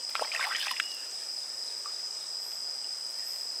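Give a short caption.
Lake water splashing and streaming off a wet cast net as it is handled.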